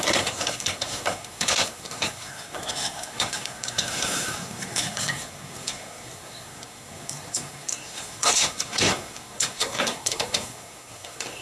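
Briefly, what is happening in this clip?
Irregular clicks and knocks of hands handling cables and parts against the metal back of a desktop computer case, fitted with its power supply.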